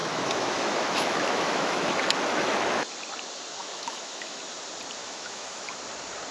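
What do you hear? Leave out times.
Steady rush of fast river current around a kayak.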